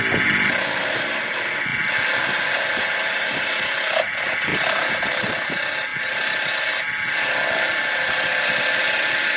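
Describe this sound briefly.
Wood lathe running with a steady whine while a gouge cuts a spinning wooden disc. The cut is a loud hissing scrape that breaks off briefly again and again as the tool comes off the wood.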